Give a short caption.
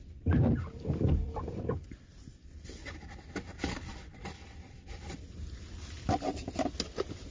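Light handling noises: clicks and rustles of a small cardboard box being passed and handled.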